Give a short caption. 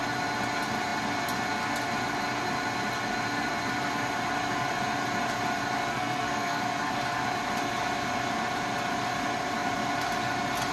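A 9-inch two-roller, 10 hp three-phase electric pellet mill running steadily with an even mechanical hum and whine. It is pressing ground sticks and twigs through a 6 mm die into wood pellets.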